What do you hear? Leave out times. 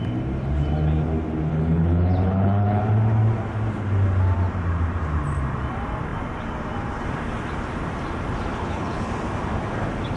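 City street traffic.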